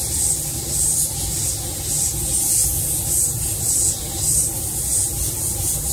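An airbrush spraying silver nanowire solution onto a shadow mask gives a steady high air hiss that swells and eases about twice a second. A steady low rumble runs under it.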